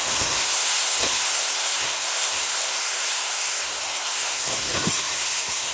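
Wind gusting over the microphone, a steady hiss broken by a few low buffeting thumps.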